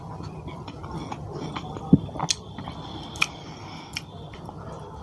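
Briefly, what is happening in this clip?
A man chewing mouthfuls of rice and fish curry eaten by hand, with many wet lip and mouth smacking clicks.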